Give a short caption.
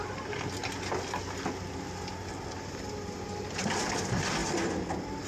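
A SANY SY225 excavator loading broken rock into a Tata Prima dump truck.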